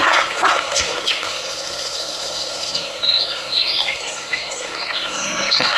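Footsteps of someone walking outdoors, a few in the first second or so and again near the end, with small birds chirping in between.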